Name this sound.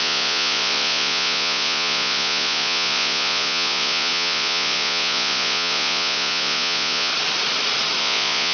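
stream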